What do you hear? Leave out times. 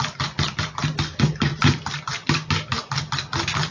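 Fork beating eggs in a plastic bowl.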